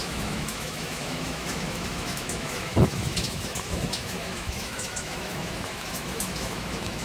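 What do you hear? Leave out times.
Steady rain falling.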